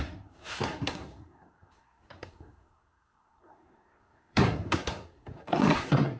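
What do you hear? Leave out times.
Thuds and clunks from handling domestic laundry appliances, among them a front-loading washing machine's door being pushed shut. There are a few separate knocks early, a short lull.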